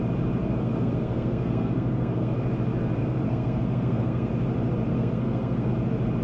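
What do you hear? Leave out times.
Freightliner rollback tow truck's diesel engine idling steadily, picked up close from a camera on the cab door, with a thin steady high whine on top.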